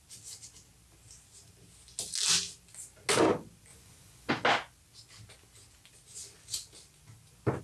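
Strips of tape pulled off a roll and torn in a few short rips, the loudest about two seconds in.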